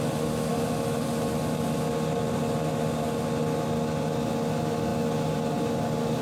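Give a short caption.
Machine-driven rice-husk blower running steadily, conveying husk through a pipe and pouring it from a spout into a boat's hold: an even mechanical hum with a rushing hiss.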